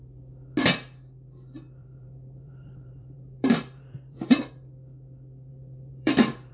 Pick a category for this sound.
Sound effects > Objects / House appliances